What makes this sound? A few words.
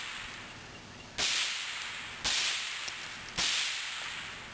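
suppressed rifle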